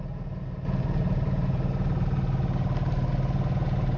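Fishing boat's engine running steadily with an even low drone, growing louder about a second in.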